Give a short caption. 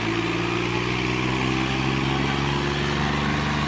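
Modified tractor's diesel engine running hard at high revs, its pitch steady and creeping slightly upward.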